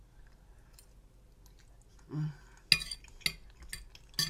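Metal fork clinking and scraping against a ceramic dinner plate while food is scooped up, a handful of sharp clinks starting about three seconds in.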